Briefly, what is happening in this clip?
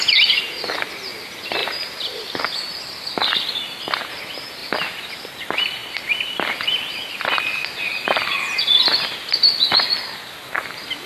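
Several songbirds singing and chirping all around, with steady footsteps on a paved path at walking pace.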